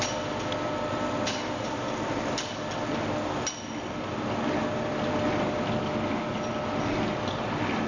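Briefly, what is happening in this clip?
Snack extruder production-line machinery running.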